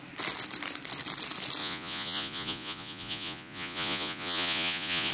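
Clear plastic bag of puffed fish crackers crinkling as it is handled, a dense crackle that grows louder near the end.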